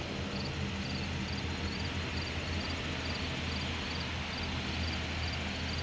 Lakeshore Ave, Toronto, ON, Canada - Two planes
Starts with crickets; later two DeHavilland Dash 8 aircraft take off in rapid succession.
Ontario, Canada